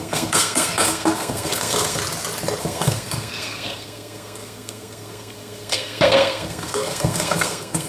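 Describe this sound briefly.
Wire whisk beating a flour-and-buttermilk batter in a stainless steel bowl, its wires clicking and scraping against the metal.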